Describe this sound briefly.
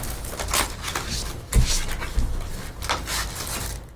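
Plastic and foil wrappers of Bowman's Best baseball card packs being torn open and crinkled by hand, in irregular crackles and rips.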